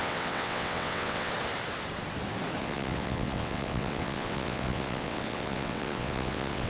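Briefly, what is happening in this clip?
Steady rushing noise with wind buffeting the microphone.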